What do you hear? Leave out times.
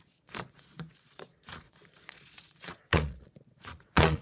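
Slime being kneaded and squeezed by hand in a glass bowl: a rapid, irregular run of sticky clicks and pops as air pockets in the slime burst, with the occasional knock against the bowl.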